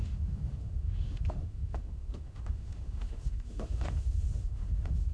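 Wind rumbling on the microphone over water lapping against a boat's hull, with scattered light knocks and clicks.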